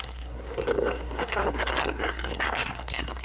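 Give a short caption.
Close-miked eating of spicy stir-fried instant noodles: chewing and slurping with many irregular, quick wet mouth clicks.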